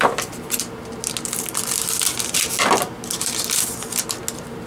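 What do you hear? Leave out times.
Shiny foil trading-card pack wrappers crinkling and rustling as a pack is cut open with scissors and the cards are pulled out and handled.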